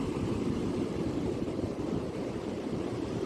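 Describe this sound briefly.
Rough surf breaking and washing up a sand beach, with wind rumbling on the microphone.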